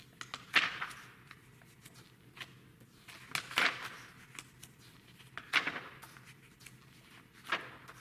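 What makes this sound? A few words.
magazine page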